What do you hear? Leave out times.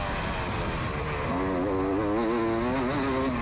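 Beta RX 300 two-stroke motocross engine being ridden hard, its pitch climbing and dropping again and again as the throttle is opened and rolled off through the track's corners and straights.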